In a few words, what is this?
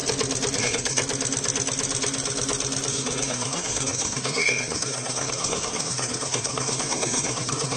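sewing machine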